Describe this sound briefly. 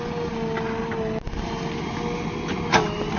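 JCB 3DX backhoe loader's diesel engine and hydraulics running with a steady, slightly wavering whine as the backhoe arm digs at the roadside bank. Sharp knocks and cracks come as the bucket works in among tree branches.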